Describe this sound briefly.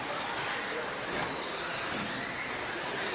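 Electric 1/10-scale short course RC trucks racing on an indoor track: high-pitched motor whines rising and falling over a steady wash of hall noise.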